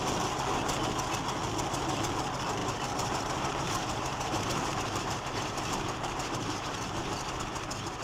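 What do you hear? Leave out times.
Fowler agricultural steam traction engine No. 9689 running past and drawing away, its working noise slowly fading.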